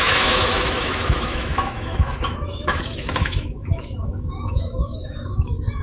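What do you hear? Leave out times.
Boiled mutton and its stock poured from a steel pot into a kadai of fried masala.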